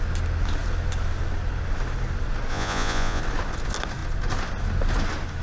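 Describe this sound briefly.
Double-decker bus heard from its upper deck while driving: a steady low engine rumble that swells and eases with the throttle, over road noise, with frequent sharp rattles and clicks from the bus body.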